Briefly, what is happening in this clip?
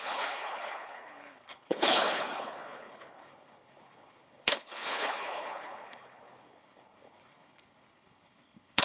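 Walther P1 9mm pistol.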